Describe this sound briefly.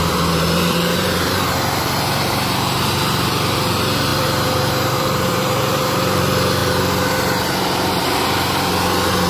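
Sonalika DI 750 tractor's diesel engine running hard under heavy load, hauling a trailer full of sand, its pitch shifting a few times.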